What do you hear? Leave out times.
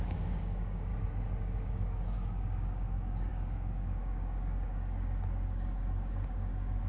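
The Chevrolet Tahoe's 3.0-litre Duramax turbo-diesel inline-six idles in Park, heard from inside the cabin as a steady low rumble and hum.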